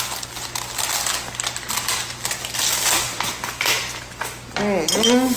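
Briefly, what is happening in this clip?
Crisp rice cake crunching as it is bitten and chewed, a run of irregular crackles, with plastic packaging crinkling.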